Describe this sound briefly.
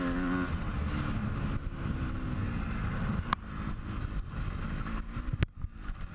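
Motocross bike engine heard from the rider's chest, revving up and dropping back again and again as it is ridden hard over a dirt track. Frequent sharp knocks and clatter run through it.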